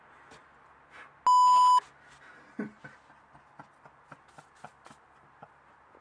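A loud half-second 1 kHz censor bleep about a second in, a single steady tone. Around it, faint scattered ticks and a soft knock as a hand sweeps sawdust off a plywood board.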